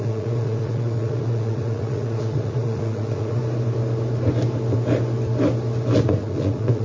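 A steady mechanical hum from a kitchen appliance runs throughout. From about four seconds in, a manual can opener clicks and scrapes irregularly as it is cranked around the rim of a can.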